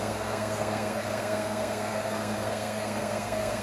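Steady background hum with an even hiss: unchanging room noise.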